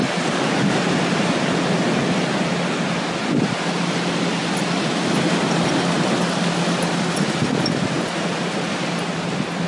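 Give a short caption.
Small waves breaking and washing up a sandy beach.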